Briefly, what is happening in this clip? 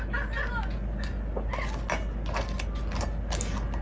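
Cooked crabs being pulled apart by hand: the shells and legs crack and snap in a few sharp clicks.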